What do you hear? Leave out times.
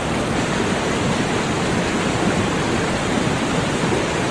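Waterfall with thin curtains of water falling over a rock ledge onto rocks and a pool: a steady, unchanging rush of falling water.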